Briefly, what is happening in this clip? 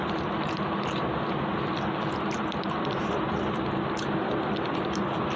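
A person eating rice and curry by hand: chewing and small mouth smacks, with scattered soft clicks, over a steady background hum.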